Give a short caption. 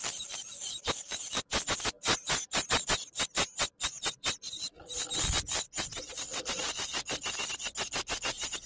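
A brood of great tit nestlings begging inside a wooden nest box: a dense, rapid run of short, high calls that breaks off briefly a couple of times.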